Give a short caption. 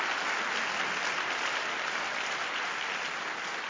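The last cello note rings out and dies away.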